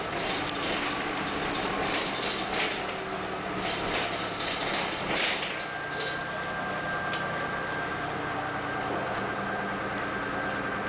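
Cabin sound of a 1985 Flyer D901A city bus under way: its Detroit Diesel 6V71N two-stroke V6 diesel running steadily, with body rattles. A thin steady whine joins about halfway through.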